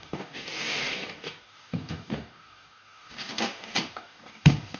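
Kitchen clatter while breakfast is being made: a short hiss about a second in, then several sharp knocks and clicks of utensils and containers.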